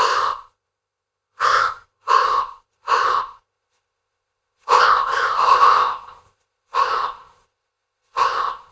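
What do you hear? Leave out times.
Crows cawing.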